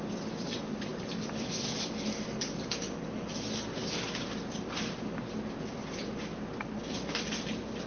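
Irregular crackling rustles, strongest a couple of seconds in and again near the end, as a kitten pokes and climbs in a wicker basket of leafy plant, over a steady low hum.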